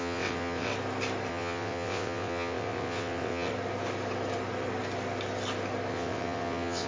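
Steady low hum with a few constant tones, like a running kitchen appliance, with a few faint scattered ticks over it.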